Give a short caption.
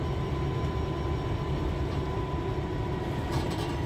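Single-deck bus under way, heard from inside the passenger saloon: a steady low rumble of engine and road noise.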